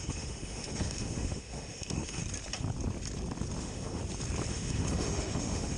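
Mountain bike riding fast downhill over a rough, stony dirt trail: tyres rumble, and the bike rattles and knocks unevenly, with occasional sharp clicks.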